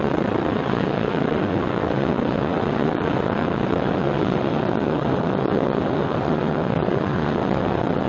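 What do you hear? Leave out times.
Douglas DC-3's two radial piston engines running on the ground with propellers turning, a steady, loud throb.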